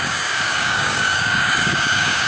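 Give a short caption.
Parkside Performance PSSAP 20-Li D5 cordless reciprocating saw running at a steady whine while its blade cuts through thin woody stems at ground level, with irregular knocks from the blade in the wood.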